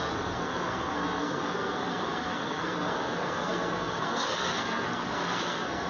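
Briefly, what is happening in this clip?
Steady rushing noise, with about half a dozen brief, sharp thumps scattered through it from bare feet striking a hard floor as a dancer moves.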